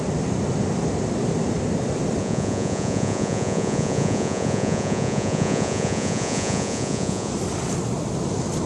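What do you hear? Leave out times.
Heavy storm surf breaking on rocks and washing up a sand beach: a dense, steady wash of waves with no let-up.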